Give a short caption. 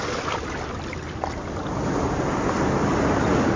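Wind buffeting the microphone over rushing water and the wash of a small fishing boat's wake as it speeds past.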